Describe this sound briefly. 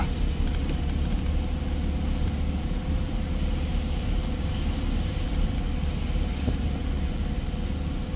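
Truck engine running steadily on the move, a continuous low drone with a steady hum above it.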